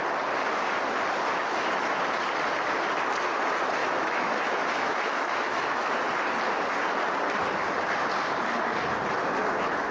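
Audience applauding steadily: a dense patter of many hands clapping.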